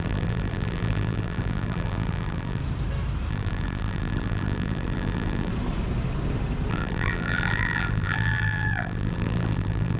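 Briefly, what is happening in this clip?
Steady low rumble of city street traffic.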